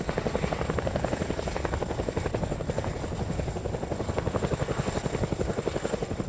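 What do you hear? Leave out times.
Boeing CH-47 Chinook tandem-rotor helicopter in flight, its twin turboshaft engines and two rotors running steadily: a fast, even rotor beat with a thin, high, steady whine over it.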